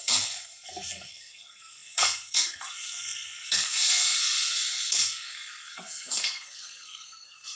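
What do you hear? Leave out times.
Pork belly frying and sizzling in a wok while a metal spatula stirs it, scraping and clacking against the pan.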